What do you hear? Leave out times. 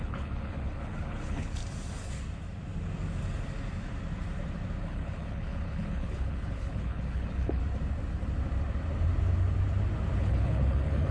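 Scania S650's 16-litre V8 diesel engine running as the lorry drives at road speed, a steady low drone whose note rises and falls.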